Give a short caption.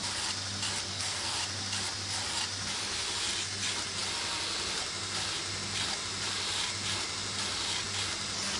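Belt grinder grinding the steel of an old file.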